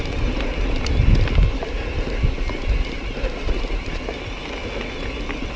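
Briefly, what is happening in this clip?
Mountain bike on a dirt trail.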